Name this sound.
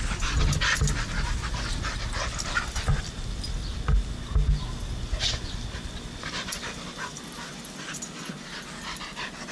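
dog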